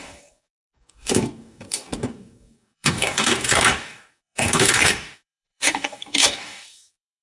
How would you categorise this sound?
Sound effects > Other mechanisms, engines, machines